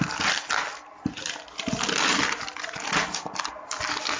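Plastic courier mailer bag crinkling and crackling in irregular sharp bursts as a cardboard box is pulled out of it.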